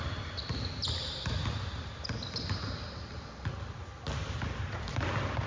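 A basketball bouncing on a hardwood gym floor as it is dribbled, a run of uneven thuds with the hardest bounce about five seconds in, mixed with short high-pitched squeaks of sneakers on the court.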